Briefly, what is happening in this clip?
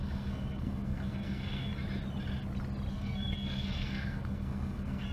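Steady low drone of a fishing boat's engine, with a constant pitched hum.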